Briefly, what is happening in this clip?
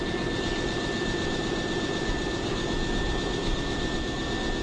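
Nankai 6000 series electric train standing with its doors open.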